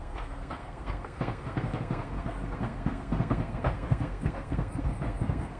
Washington Park, South Doctor Martin Luther King Junior Drive, Chicago, IL, USA - park sounds by pond with drums
Recorded after the Bud Biliken Day Parade, an African American festival in Chicago celebrating the start of the new school year.
August 2013